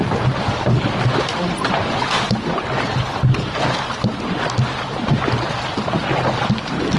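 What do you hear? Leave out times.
Six-person outrigger canoe (OC6) under way at a training pace: paddles dig and pull through the water in steady strokes, with water rushing and splashing along the hull.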